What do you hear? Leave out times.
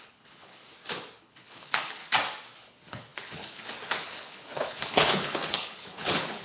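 Large cardboard shipping box being ripped open by hand: a string of sharp rips and cracks of heavy cardboard.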